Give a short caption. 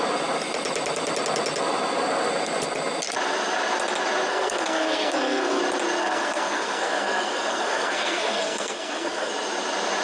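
Hammer striking a chisel on red-hot steel on an anvil, cutting the barbs of a forged feather, over a steady hiss.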